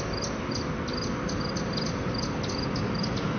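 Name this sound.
insect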